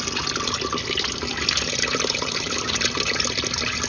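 Flush water rushing and swirling steadily in a Tofino toilet bowl, fed by a tank that is set loose on the bowl and leaking badly.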